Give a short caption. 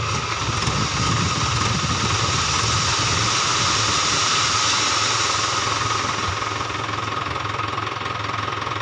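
Mahindra 575 DI tractor's diesel engine running steadily under load as its hydraulics tip the loaded trolley.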